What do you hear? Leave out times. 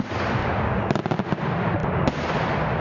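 Daytime fireworks barrage: aerial shells bursting in quick succession, their bangs overlapping into a continuous crackling rattle with no pause.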